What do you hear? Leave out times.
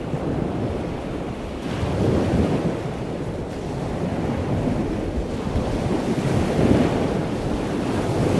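Ocean surf.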